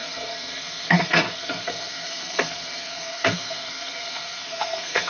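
Dishes clinking and knocking during washing-up by hand: about seven separate knocks over a faint steady hiss.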